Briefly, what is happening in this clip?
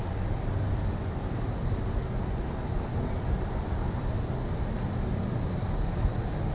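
City street ambience: a steady low hum under even background noise.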